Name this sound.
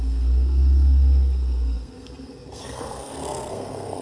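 elephant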